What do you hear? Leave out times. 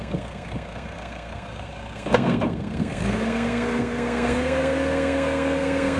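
Caterpillar 287 compact track loader's turbocharged diesel engine running.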